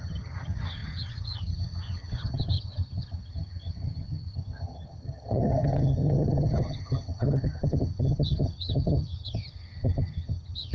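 Wind buffeting the microphone in uneven low rumbling gusts, strongest at the start and again about five seconds in, over a steady high insect drone and a few faint bird chirps.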